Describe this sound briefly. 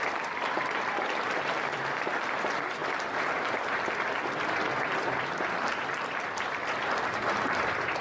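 Audience applauding, dense and steady.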